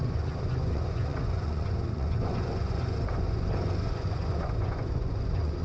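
Suzuki GS500E motorcycle riding downhill, its air-cooled parallel-twin engine running steadily under a heavy low rumble.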